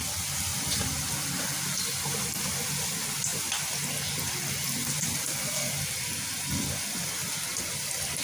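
Gram-flour (besan) pakoras deep-frying in hot oil: a steady, faint sizzle with scattered sharp pops and crackles.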